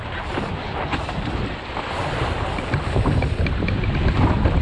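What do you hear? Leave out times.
Wind buffeting the microphone over the rush and splash of water along the hull of a National 18 sailing dinghy moving fast under sail, with spray slapping at the bow.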